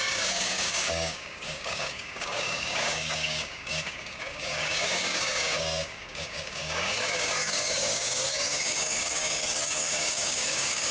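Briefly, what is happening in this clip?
Power cut-off saw cutting through the sheet-metal body of a crashed bus, biting in several bouts with short drops in between.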